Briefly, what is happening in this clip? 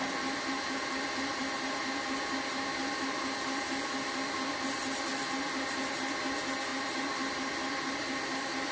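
Electric stand mixer running steadily at high speed, beating the bath bomb mixture; an even motor whine that holds one pitch throughout.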